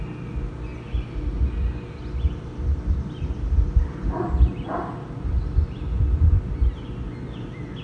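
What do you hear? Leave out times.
Birds calling: two runs of short, quickly repeated high notes, and a few brief falling calls in between, over an uneven low rumble on the microphone.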